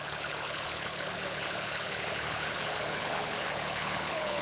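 Case IH JX55T tractor's diesel engine running steadily under load while pulling a rotary tiller through flooded mud. A low, even engine drone runs under a steady hiss.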